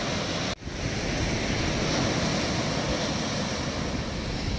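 Sea surf breaking on a sandy beach, a steady rushing noise with wind buffeting the microphone. The sound drops out for an instant just under a second in.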